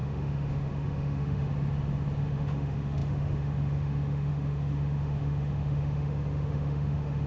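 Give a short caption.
Isuzu truck's diesel engine running steadily at highway cruising speed, heard inside the cab with road and tyre noise.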